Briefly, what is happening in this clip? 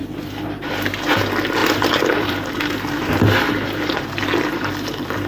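Wooden spoon stirring a grainy mix of bulgur, semolina and flour in a plastic bowl as hot water is poured in: scraping, wet squishing, and a few sharp knocks of the spoon against the bowl.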